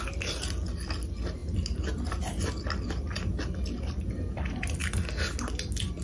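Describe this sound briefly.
Close-miked chewing and biting of sea grapes and leafy greens taken from a spoon: wet mouth sounds with many scattered short clicks, over a steady low hum.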